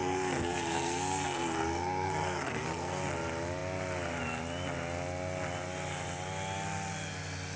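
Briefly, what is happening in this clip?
Husqvarna 542RBS 42 cc two-stroke backpack brush cutter spinning square 2.4 mm nylon line through grass.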